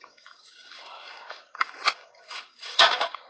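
Rustling of a paper bag and a soft cooler bag being handled, with a few sharp clicks about one and a half seconds in and a louder knock about two and a half seconds in as the bottle and can inside are moved.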